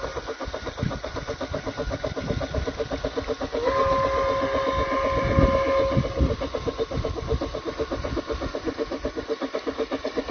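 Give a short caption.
G scale Bachmann model steam locomotive's sound unit playing a steady steam whistle over rhythmic chuffing, with the train running on the track.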